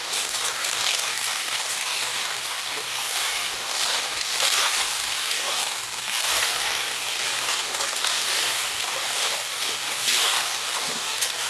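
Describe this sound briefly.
Small lake waves lapping onto a sandy shore.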